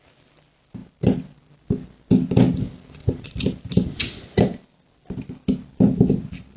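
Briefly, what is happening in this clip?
Small screwdriver clicking and scraping in the mounting screws of a brushless drone motor on a carbon-fibre arm, with small taps as the parts are handled.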